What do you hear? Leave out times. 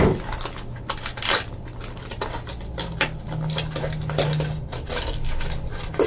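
Hands handling a cardboard trading card box and its wrapped packs: irregular knocks, taps and scrapes against the table, with rustling. A faint steady low hum lies underneath.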